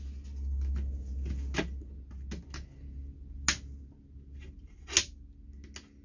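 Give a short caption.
Utility knife scraping and chipping old dried glue off the wooden edges of a glass cabinet door: a series of sharp, irregular clicks.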